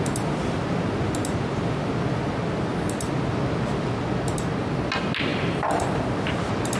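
Snooker shot: a cue tip clicks against the cue ball, then a sharper click as the cue ball strikes a red. A duller knock follows about half a second later, over a quiet arena hush with faint scattered ticks.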